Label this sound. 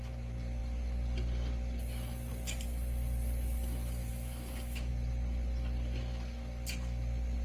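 electrical hum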